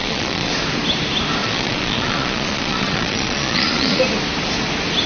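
Outdoor background ambience: a steady hiss of distant noise with a few faint, short bird chirps scattered through it.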